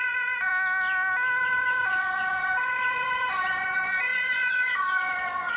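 Two-tone siren of a Red Cross ambulance, alternating evenly between a high and a low note, each held for about three-quarters of a second, as the ambulance runs with blue lights on. It goes a little quieter near the end as the ambulance passes.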